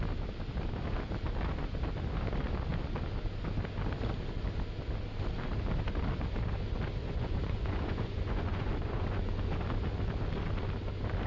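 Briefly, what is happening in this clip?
Wind rushing and buffeting over the microphone of a camera mounted on a moving motorcycle, with the motorcycle engine's steady low drone underneath.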